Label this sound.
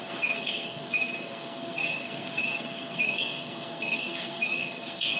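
bird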